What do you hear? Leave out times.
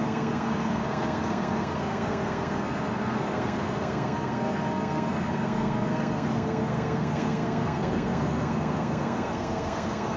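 Steady running noise heard inside the cabin of a moving MAN Lion's City G articulated bus: the rumble of its CNG engine and the road, with faint whining tones that slowly rise and fall in pitch.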